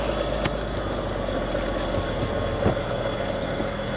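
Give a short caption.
John Deere 4240S tractor's six-cylinder diesel engine running steadily under load, pulling a mounted plough through the soil.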